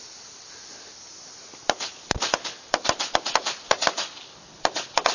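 A batch of firecrackers going off: about two seconds in, a rapid, uneven string of about twenty sharp bangs, some in quick clusters and some with short gaps.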